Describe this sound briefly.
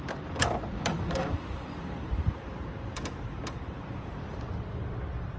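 Mini tumble dryer door being opened.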